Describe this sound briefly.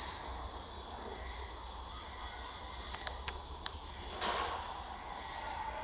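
Steady, high-pitched insect chorus.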